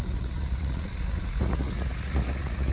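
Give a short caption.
Single-engine light airplane's piston engine and propeller running at low taxi power nearby.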